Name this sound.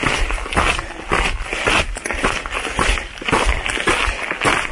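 footsteps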